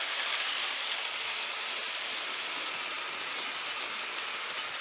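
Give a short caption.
Rivarossi model steam locomotive and passenger coaches running on model railway track: a steady whirring rattle of the motor and wheels.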